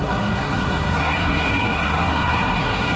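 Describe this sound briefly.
Kenworth T800 roll-off truck's diesel engine running while its hydraulic hoist loads a steel roll-off container onto the truck.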